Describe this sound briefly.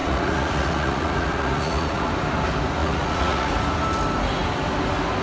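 Steady machine hum from an Amada HG1003 ATC press brake running during setup, with a few faint clicks.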